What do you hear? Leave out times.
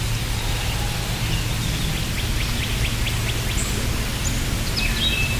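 Outdoor ambience.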